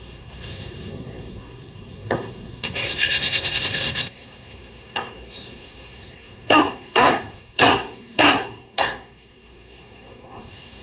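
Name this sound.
sanding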